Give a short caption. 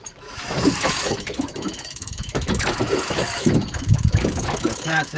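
Large spinning fishing reel, a Shimano Biomaster 10000SW, clicking in dense rapid ticks under load while a hooked shark is fought on the line.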